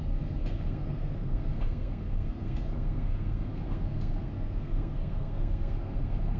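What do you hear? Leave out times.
Indesit front-loading washing machine spinning its drum with a steady low motor hum, held at a low spin speed because the load is unbalanced.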